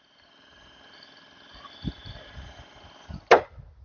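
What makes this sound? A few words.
wood strikes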